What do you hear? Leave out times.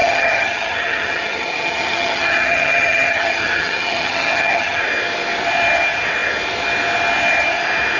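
Revlon One-Step hair dryer brush switched on and running, a steady high whine over rushing air.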